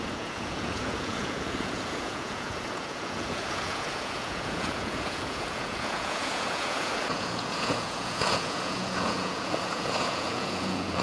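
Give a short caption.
A motorboat's engine drones steadily as it runs past.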